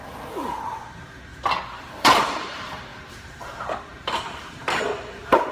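Iron weight plates on a plate-loaded leg press clanking: a series of sharp metal clanks, irregularly spaced, the loudest a little before halfway.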